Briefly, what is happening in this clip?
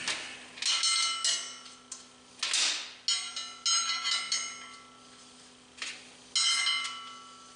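Several sharp metal clanks and knocks, each ringing on briefly, as steel parts of a clutch pressure plate and flywheel assembly are handled and knocked together.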